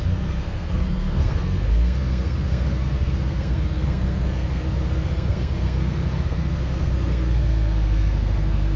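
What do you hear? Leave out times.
Cabin noise of an Alexander Dennis Enviro400H City hybrid double-decker bus under way: a steady low rumble of the drivetrain and road noise, swelling and easing a little as the bus moves.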